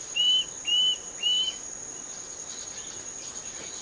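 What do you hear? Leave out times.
Rufous-tailed jacamar singing.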